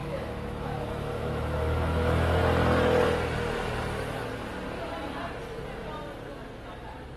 紅頭村, Ponso no Tao - A group of elderly chat
Small village, Next to the bus stop, A group of elderly chat dialogue, Traffic Sound
Zoom H2n MS +XY